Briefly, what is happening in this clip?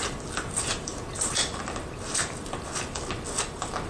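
Close-miked eating of corn on the cob: kernels crunching and popping off the cob as many small, irregular wet clicks.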